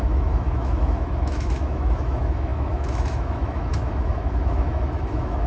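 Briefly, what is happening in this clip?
Inside a moving passenger train carriage: the steady low rumble of the train running on the rails. Several sharp clicks cut through it.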